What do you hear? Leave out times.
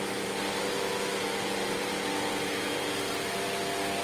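Hoover upright vacuum cleaner switched on, its motor spinning up with a rising whine.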